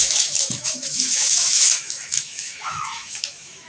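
A marker scraping along a ruler on brown pattern paper as lines are drawn. It is a dry, scratchy sound for about two seconds, followed by fainter paper and ruler handling with a few light ticks.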